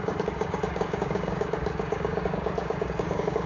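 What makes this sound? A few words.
dirt bike engine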